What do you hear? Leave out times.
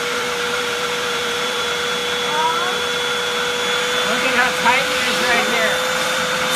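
Vacuum cleaner running steadily with a high whine, sucking the air out of a large plastic trash bag through its hose.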